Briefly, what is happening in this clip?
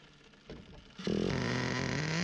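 Traxxas Nitro Slash's small nitro engine running at a high idle.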